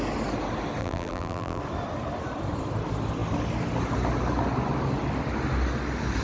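Road traffic noise from cars driving along a busy avenue: a steady rush of tyres and engines, with a low engine hum that grows stronger in the second half.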